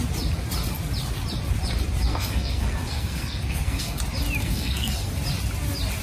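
A bird repeating a short, high, falling chirp about twice a second, over a low steady rumble, with one sharp click about two seconds in.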